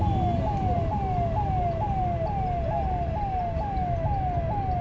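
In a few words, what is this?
siren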